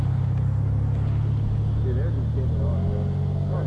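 Suzuki DR-Z400 supermoto's single-cylinder four-stroke engine idling steadily, its low note shifting up a little about three seconds in. Faint voices talk over it in the second half.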